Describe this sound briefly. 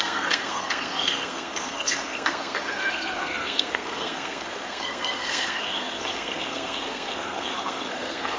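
Birds chirping and calling in short rising and falling notes, scattered throughout, over faint steady background noise with a few light clicks.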